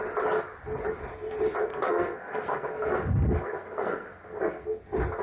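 Spatula stirring whole shallots, tomato and green chillies in a non-stick pot: faint, irregular scrapes and knocks, with a soft thud about three seconds in.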